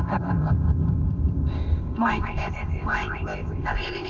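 A woman singing into a handheld microphone with a built-in speaker, over the steady low rumble of a car cabin on the road. Her voice stops for over a second in the middle, then she sings again.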